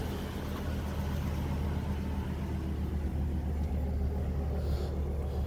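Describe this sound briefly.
Idling engine of a small cutaway minibus heard up close, a steady low drone as someone walks around the bus during a pre-trip check.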